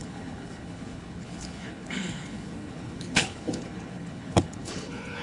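An Olympic recurve bow being shot outdoors: over quiet background noise, a few sharp clicks and snaps as the arrow is released from a long hold, the sharpest about four and a half seconds in.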